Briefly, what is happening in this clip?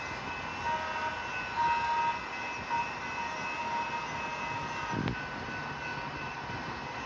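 San Diego Trolley light-rail train moving through the station with a steady electric hum and wheel noise.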